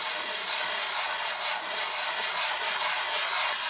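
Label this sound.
sandpaper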